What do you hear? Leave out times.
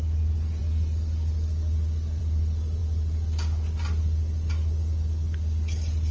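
Oil with onion paste sizzling in a pan under a steady low hum.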